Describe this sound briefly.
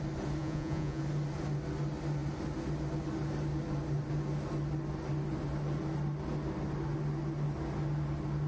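A 120 kg industrial coffee roaster running with a loud, steady machine hum. Roasted beans rush and rattle as they pour from the drum into the cooling tray and are turned over by its rotating stirring arms.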